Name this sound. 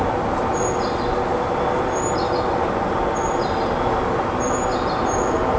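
bird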